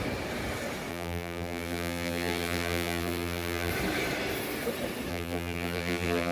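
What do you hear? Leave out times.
ET2M electric multiple unit running past close by.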